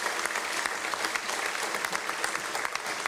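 Audience applauding steadily: a dense clatter of many hand claps.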